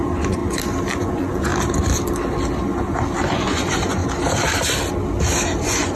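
Glossy graphic-novel pages being handled and turned: faint paper rustles and slides, loudest about four and a half seconds in.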